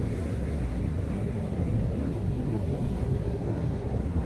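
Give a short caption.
Sea surf breaking and washing over the rocks of a breakwater, a steady rushing with wind rumbling on the microphone.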